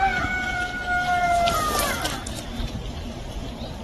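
A rooster crowing once: a single drawn-out call of about two seconds that drops in pitch at the end.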